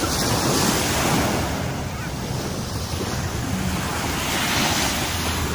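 Small sea waves washing onto a sandy beach, the surf hiss swelling twice, with wind buffeting the microphone.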